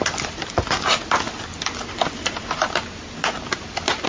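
Thin cardboard box being handled and its lid flap folded shut and tucked in: a string of light, irregular clicks and taps.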